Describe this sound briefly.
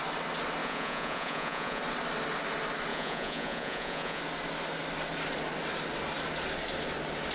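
Steady engine and road noise heard from inside a moving vehicle, with scattered light clicks.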